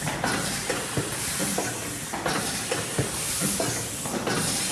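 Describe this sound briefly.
Automatic horizontal cartoning machine for disposable nitrile gloves starting up and running: a dense clatter of clicks and knocks from its mechanisms.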